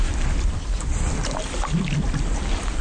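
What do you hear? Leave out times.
Canoe paddling: a wooden paddle working the water.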